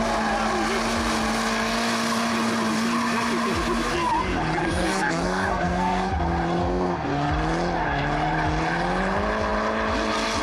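Nissan 200SX drift car's engine held at high revs with its rear tyres spinning and screeching through a drift. The revs hold steady at first, drop and waver from about four seconds in as the throttle is worked, and climb again near the end.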